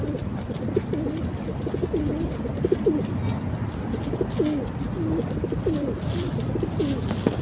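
A flock of feral pigeons cooing over and over, a string of low, wavering coos one after another, over a steady background noise.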